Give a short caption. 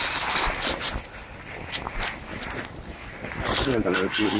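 Wood campfire crackling and popping in short, sharp snaps.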